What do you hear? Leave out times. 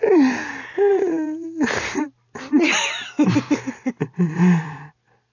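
A string of short wordless vocal sounds, gasps and whimper-like cries with sliding pitch.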